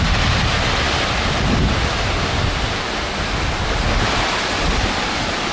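Wind buffeting the microphone: a gusting low rumble over a steady outdoor hiss, easing off about halfway through.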